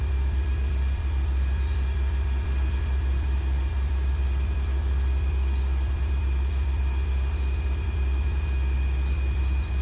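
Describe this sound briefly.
Inside a MAN 18.240 single-deck bus with a Cummins ISBe 6.7 diesel, cruising steadily at speed: a deep, steady drone of engine and road noise with a steady high whine over it, and short high squeaks and ticks scattered throughout.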